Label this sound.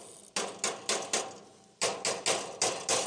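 power tool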